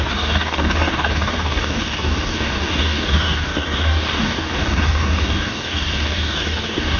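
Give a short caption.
Helicopter holding a hover close overhead for a SPIES rope extraction: loud, steady rotor and engine noise with a heavy low throb.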